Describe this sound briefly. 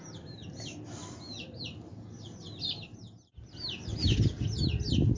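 A brood of young chicks peeping, rapid and steady, with a hen clucking now and then.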